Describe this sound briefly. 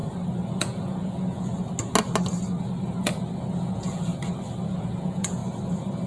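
Steady low mechanical hum, like a running motor or fan, under light clicks and scrapes of a silicone spatula against a stainless-steel mixing bowl as whipped cream is scraped out.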